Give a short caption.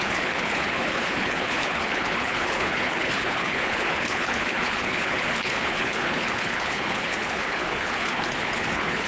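Steady rain falling on leaves and ground: an even hiss with a few louder single drops ticking through it.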